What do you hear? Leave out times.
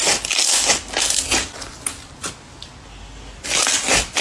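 Slime being poked and squeezed by hand.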